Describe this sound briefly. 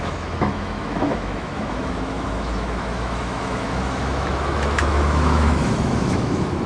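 Hydraulic excavator's diesel engine running under changing load as it digs and swings in a river, with occasional knocks of stone against the bucket over the steady rush of water.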